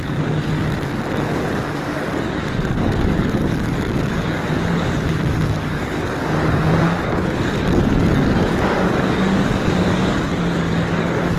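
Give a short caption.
The motor and propeller of a foam RC plane run steadily, heard through a camera mounted on its wing, under heavy wind rush.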